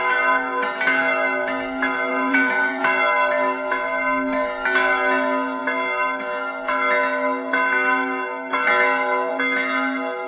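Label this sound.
bells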